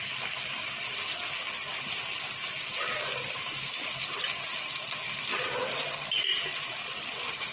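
Onion-tomato masala frying gently in a steel kadai over a gas flame, a soft steady sizzle, as chili sauce is poured in. A brief sharp clink comes about two-thirds of the way through.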